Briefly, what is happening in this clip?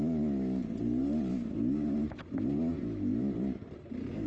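Two-stroke 300 cc enduro dirt-bike engine under constant throttle changes, the revs rising and falling over and over.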